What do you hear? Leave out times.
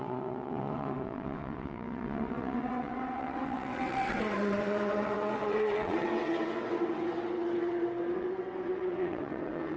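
Race and sports car engines accelerating on a circuit.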